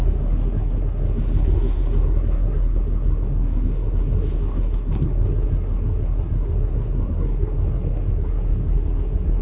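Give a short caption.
Porsche Cayenne Turbo's twin-turbo V8 with factory sports exhaust idling steadily, heard from inside the cabin.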